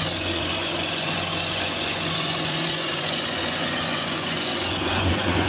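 Belarus 510 tractor's diesel engine running steadily, with a constant hiss over it.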